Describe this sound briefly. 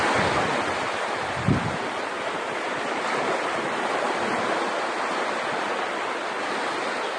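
Small waves washing up on a sandy beach.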